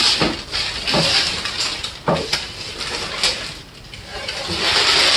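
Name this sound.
plastic rustling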